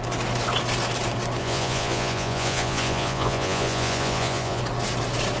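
Steady room tone: an even hiss with a low, constant hum and a few faint clicks.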